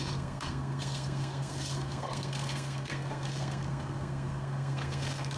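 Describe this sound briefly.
Paper pads and loose sheets being handled and leafed through on a desk: soft rustles of paper with two sharp clicks, over a steady low hum.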